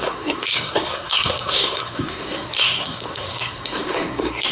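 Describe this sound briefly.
Close-up wet eating sounds of semo fufu dipped in spinach soup and eaten by hand.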